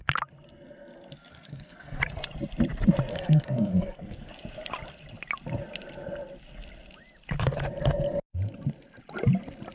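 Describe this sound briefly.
Water sloshing and gurgling around a GoPro camera during snorkeling, with scattered sharp splashes.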